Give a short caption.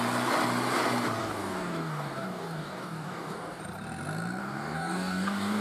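Off-road 4x4 engine running steadily.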